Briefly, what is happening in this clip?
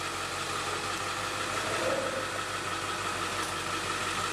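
Ford F-350's diesel V8 idling steadily while the truck creeps backward in reverse.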